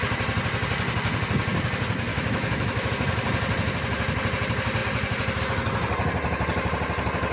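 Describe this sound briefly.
Small engine of an outrigger fishing boat running steadily at low speed while a net is paid out, its pitch drifting slightly.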